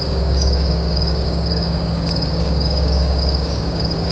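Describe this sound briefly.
Outdoor ambience.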